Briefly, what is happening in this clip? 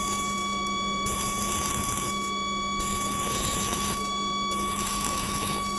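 Eclipse 400-watt electrosurgical cautery machine in fulguration (contact coagulation) mode: its steady high activation beep sounds while the foot switch is held. Over it come four bursts of loud hissing crackle as the electrode sparks on the tissue.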